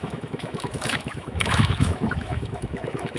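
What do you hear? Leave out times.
Waves lapping against a small fishing boat rocking on choppy sea, with wind on the microphone and a steady fast pulsing hum underneath.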